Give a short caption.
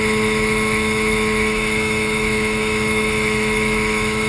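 Outboard motor of an inflatable boat running at a steady cruising speed: an even drone that holds one pitch.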